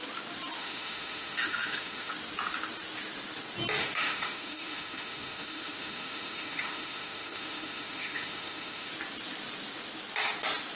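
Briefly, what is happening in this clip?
Eggs cracked one at a time against a mixing bowl.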